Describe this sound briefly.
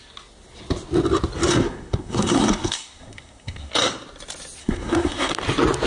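Cardboard shipping box being cut and torn open with a box cutter: irregular scraping, tearing and crackling of cardboard and packing tape, with sharp knocks as the box is handled.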